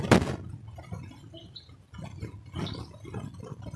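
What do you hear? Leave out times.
Metal spatula and slotted spoon scraping and knocking in a blackened iron kadhai as arbi-leaf pakoras fry in oil.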